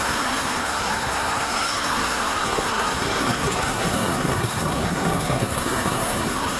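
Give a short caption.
Small drone's electric motors and propellers running in flight, a steady whirring rush mixed with air noise.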